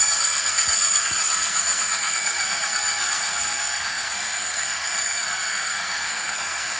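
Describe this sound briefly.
Pair of ScaleTrains Rio Grande SD40T-2 model diesel locomotives running with a freight train.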